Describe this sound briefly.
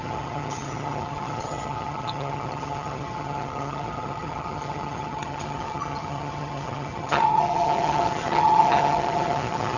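Inside an MTR M-Train metro car running in a tunnel: a steady rumble and hum of wheels and motors.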